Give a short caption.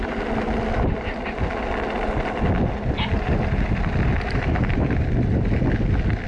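Wind buffeting the microphone of a rider on a moving e-bike, a steady fluttering rush, with a faint steady whine at times.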